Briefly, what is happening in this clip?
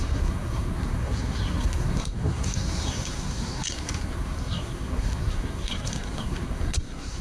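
Galvanized steel tire-chain links clinking and jangling as they are handled, with sharp metallic clicks from locking pliers clamping and releasing a link. There are a few single clicks.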